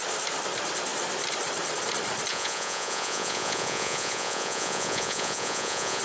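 Prismacolor colorless blender pencil rubbing over colored pencil on a sanded Pastelbord surface, a steady faint scratching of small back-and-forth strokes as it blends the layered color.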